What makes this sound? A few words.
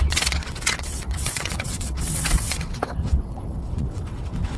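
spray can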